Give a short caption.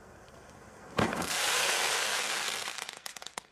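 Firework fountain spraying sparks.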